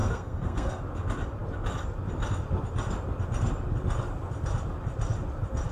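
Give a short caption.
Loaded coal hopper wagons of a long freight train rolling past with a steady low rumble.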